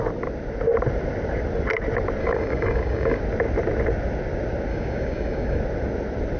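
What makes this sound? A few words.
ambient noise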